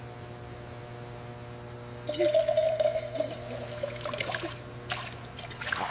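Liquid poured into a stainless steel vat, splashing, starting about two seconds in, over a steady machine hum.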